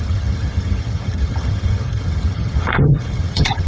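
Computer mouse clicking: one click at the start, then a cluster of three or four clicks near the end, over faint room hiss.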